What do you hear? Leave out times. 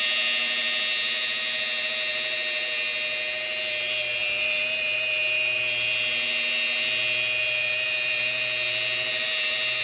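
DeWalt rotary polisher with a wool pad running steadily on wet-sanded paint, a high, even motor whine.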